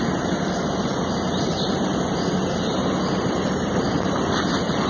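Steady high-pitched insect drone from the surrounding tropical forest over a constant hiss, with a few faint ticks near the end.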